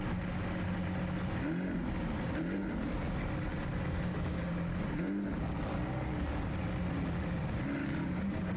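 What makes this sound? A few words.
car engine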